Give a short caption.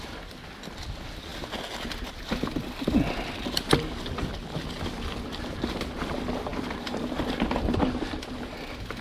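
Giant Trance 29 full-suspension mountain bike ridden over leaf-covered singletrack: tyres crunching through dry leaves, with frequent clicks and knocks from the bike passing over roots and rocks.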